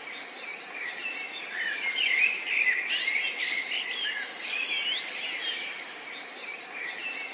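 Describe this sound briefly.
Many small songbirds chirping and twittering together over a steady background hiss.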